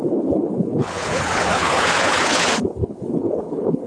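Sea water sloshing and washing, with a louder hissing rush of water from about a second in that lasts nearly two seconds.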